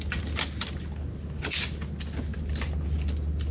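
Hands digging into wet mud at a mud crab's burrow: a dozen or so irregular sharp clicks and crackles, the loudest about one and a half seconds in, over a steady low hum.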